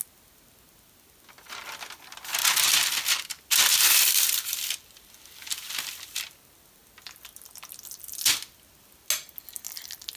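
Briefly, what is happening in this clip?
Metal potato masher squishing soft, overripe avocado flesh in a glass bowl, with soft clicks as it presses down.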